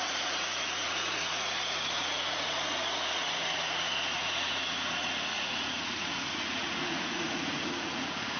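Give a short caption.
Heavy cargo truck's diesel engine labouring up a steep hill, mixed with tyre and traffic noise.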